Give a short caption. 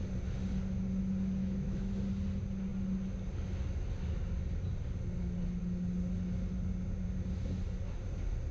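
A Schindler Waggon Be 4/6 articulated tram rolls past on street track with a few clicks, its noise fading away.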